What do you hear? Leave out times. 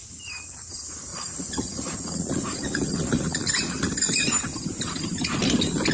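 Garden utility wagon being pulled over grass and a dirt trail: the wheels roll with a low rumble while the bed rattles with many quick clicks.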